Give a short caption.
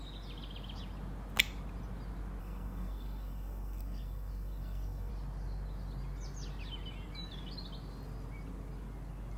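Outdoor ambience: a steady low hum with small birds chirping faintly here and there.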